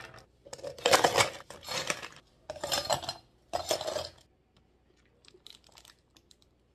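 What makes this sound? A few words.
ice cubes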